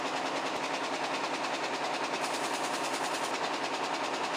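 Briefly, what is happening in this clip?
Air jet loom weaving denim, running at speed with a loud, rapid, steady clatter.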